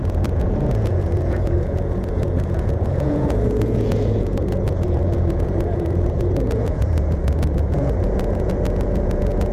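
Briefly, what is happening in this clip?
Telehandler's diesel engine running steadily as the machine drives in, its engine speed shifting a little now and then.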